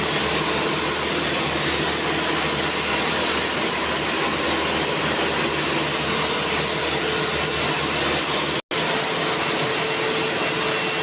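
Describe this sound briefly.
Steady, loud mechanical din of a hall of nylon zipper coil-forming machines running together.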